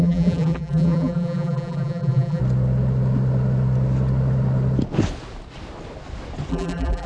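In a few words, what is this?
outboard motor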